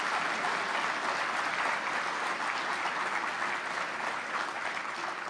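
Audience applauding, many hands clapping together, easing off slightly near the end.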